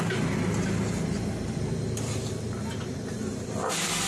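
Metal spoon stirring and scraping roasting sooji and sugar in a hot metal kadhai over a gas stove, with a steady low hum underneath. Near the end, water poured into the hot pan sets off a sudden loud hissing sizzle.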